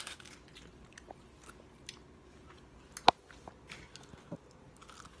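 Someone chewing bread close to the phone's microphone, with small rustles and clicks, and one sharp click about three seconds in.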